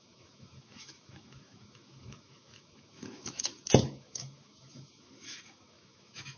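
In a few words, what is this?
coloured pencil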